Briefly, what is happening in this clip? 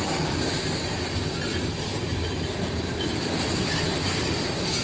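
Freight train of tank cars, lumber flatcars and boxcars rolling past.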